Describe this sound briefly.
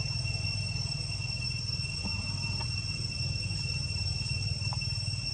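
Insects droning steadily in the forest on one unbroken high pitch, over a constant low rumble, with a few faint short chirps.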